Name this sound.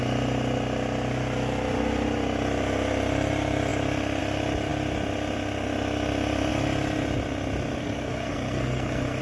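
ATV engine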